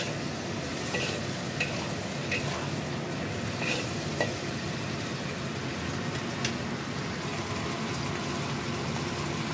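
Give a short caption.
Vegetables and fish sausage sizzling steadily in a black wok.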